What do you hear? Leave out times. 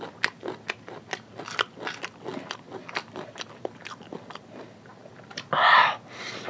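Close-miked chewing and wet lip-smacking of curry with rice and vegetables eaten by hand, many small clicks in an uneven run.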